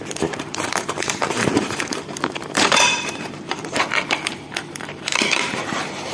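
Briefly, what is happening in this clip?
Cardboard box and paper packaging being handled and opened: rustling, sliding and crinkling.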